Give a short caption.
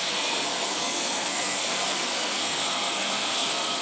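A jet turbine running with a high, even rushing hiss that does not change.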